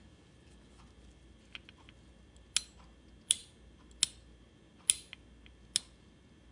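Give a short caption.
Snap-action contacts of an ME-8111 plunger limit switch clicking as its plunger is pressed and released by hand.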